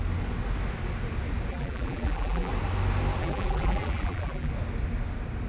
Night park, Dogs barking, Women chatting voices, Traffic Sound
Please turn up the volume a little. Binaural recordings, Sony PCM D100+ Soundman OKM II
15 April 2014, 21:38